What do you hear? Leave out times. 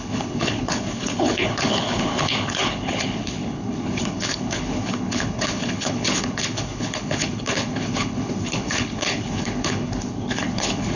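Tarot deck being shuffled by hand: a steady run of soft card clicks and flicks.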